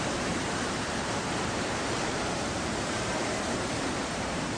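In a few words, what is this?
wind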